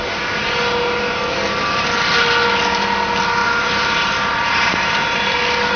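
New Holland tractor working a flail hedge cutter, running with a steady multi-tone whine. It starts after a brief buffet of wind on the microphone and a knock, and there is a single sharp click about four and a half seconds in.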